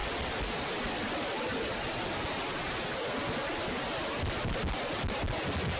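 Loud, steady, heavily clipped noise filling the whole range, with no clear voice or other recognisable sound in it: an overdriven, distorted audio track.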